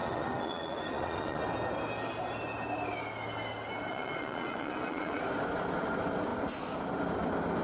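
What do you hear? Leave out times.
Diesel railcar of the HIGH RAIL tourist train arriving at the platform.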